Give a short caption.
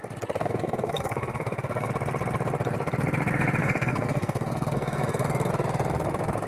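Single-cylinder four-stroke KXD 125 cc pit bike engine running while ridden.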